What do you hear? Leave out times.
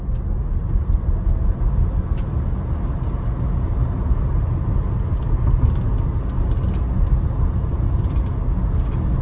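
Inside a Tesla electric car's cabin.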